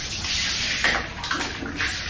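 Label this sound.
running water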